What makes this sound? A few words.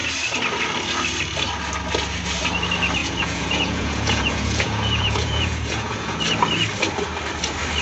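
milking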